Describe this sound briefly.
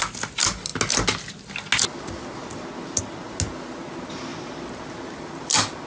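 Hands pressing and squeezing glossy slime, making crisp clicks and pops.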